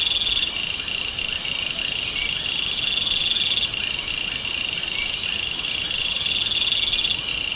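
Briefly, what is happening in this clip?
Night-time chorus of calling insects and frogs.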